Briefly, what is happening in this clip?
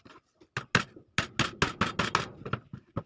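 Hammer driving small nails into a plywood shelf board in several quick runs of rapid light blows.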